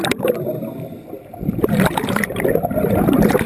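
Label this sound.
scuba bubbles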